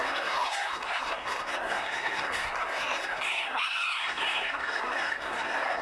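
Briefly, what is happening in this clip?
A flock of Silver Duckwing Phoenix bantam chickens clucking and chattering without a break, with roosters crowing several times over it.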